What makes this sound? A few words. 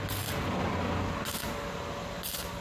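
welding arc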